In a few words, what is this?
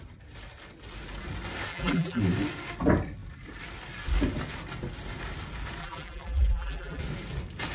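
plastic wrap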